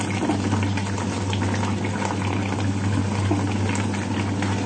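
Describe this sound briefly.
Mustard-and-yogurt fish gravy bubbling at a simmer in a pan, with small scattered pops over a steady low hum.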